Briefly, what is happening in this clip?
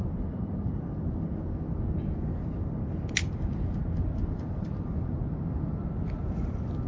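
Steady low rumble of wind and water around a float tube.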